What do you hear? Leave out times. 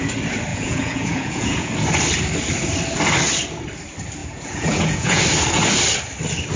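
Route bus engine and road noise heard from inside the moving bus, the loudness rising and falling as the bus accelerates and eases off.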